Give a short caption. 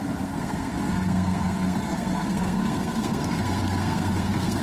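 Kubota rice combine harvester running while it cuts and threshes standing rice, its diesel engine droning steadily under the noise of the machinery.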